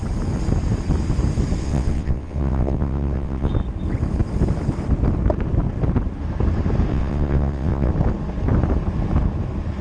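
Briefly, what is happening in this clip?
Wind buffeting the microphone of a camera riding on a road bike at speed, over a steady low rumble.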